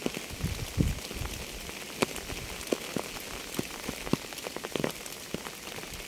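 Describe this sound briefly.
Rain falling steadily, a continuous patter of many small drop ticks with scattered louder, deeper drop hits.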